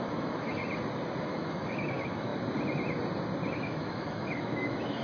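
Short high bird chirps, repeated about once a second, over a steady rushing background noise.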